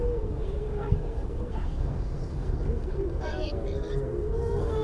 Unnamed Road, Louth, UK - grey seals soundscape ...
grey seal soundscape ... mainly females and pups ... parabolic ... bird calls from ... mipit ... skylark ... pied wagtail ... curlew ... crow ... all sorts of background noise ...
East Midlands, England, United Kingdom